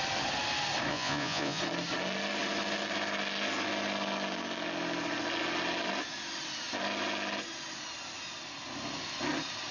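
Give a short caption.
Diesel engine of an eight-wheeled off-road trial truck revving hard under load on a steep climb, the revs rising and falling.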